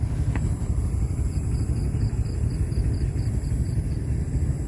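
Low steady outdoor rumble of a road at night, picked up by a phone's microphone, with faint high-pitched pulses about four times a second in the middle.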